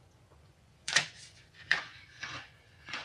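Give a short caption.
Handling noise from a small microphone and its cable: about five short clicks and rustles.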